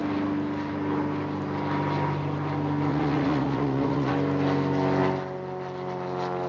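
Steady engine drone made of several held tones. About five seconds in it drops a little in level and its pitch shifts.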